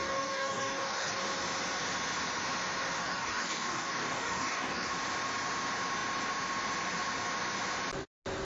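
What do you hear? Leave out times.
Loud, steady noise of large V-type marine diesel engines running in a ship's engine room, with a faint steady whine over it.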